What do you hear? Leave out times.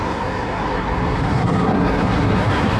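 1987 John Deere 70 excavator's diesel engine running while the boom and arm are worked hydraulically, its note shifting with the load.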